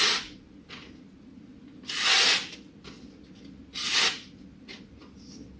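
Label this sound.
knife cutting paper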